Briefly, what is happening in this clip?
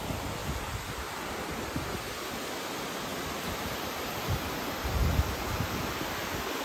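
Steady rush of a mountain waterfall and a stream cascading over granite, heard across several clips that change abruptly.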